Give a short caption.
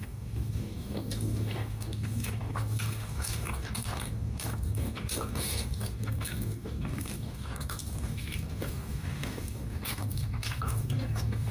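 Close-up mouth sounds of someone chewing and biting into steamed chicken momos: irregular wet smacks and small clicks, over a steady low hum.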